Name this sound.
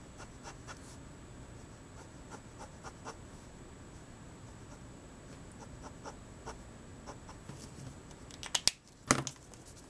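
marker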